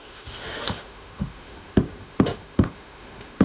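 Hands handling scraps of paper on a tabletop: paper rustling, with several short, light knocks as pieces are picked up and set down.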